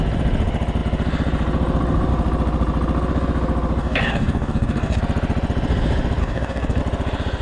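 Kawasaki KLR 650's single-cylinder four-stroke engine idling steadily with an even, rapid thumping pulse. A sharp click about four seconds in and a fainter one a second later.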